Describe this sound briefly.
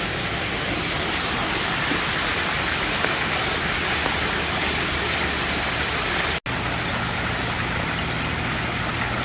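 Water from a garden pond waterfall and stream running and splashing steadily over rocks.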